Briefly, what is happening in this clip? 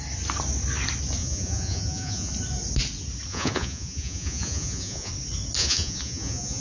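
Steady high-pitched drone of insects, with scattered sharp clicks and knocks from the pheka (Oroxylum) branches and long pods being handled. There are a few faint short calls.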